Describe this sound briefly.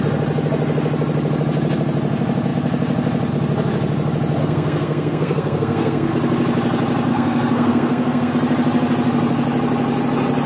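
H.T.C. stationary engine powering a hydraulic wood splitter, running steadily.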